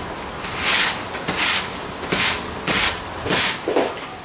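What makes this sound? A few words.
broom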